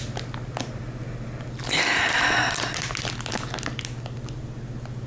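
A long sniff through the nose at a wax melt held in its clear plastic packaging, about two seconds in, with light crinkling and small clicks of the plastic in the hands.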